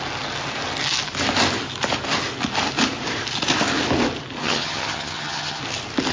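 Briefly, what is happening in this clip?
Crinkling and rustling of a bag of dry cat food being handled, with dry kibble rattling into a plastic container in irregular bursts.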